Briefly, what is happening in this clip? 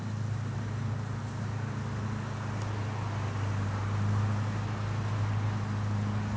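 Steady outdoor background rumble with a low hum, like distant road traffic; the knife being stropped on leather is at most faint beneath it.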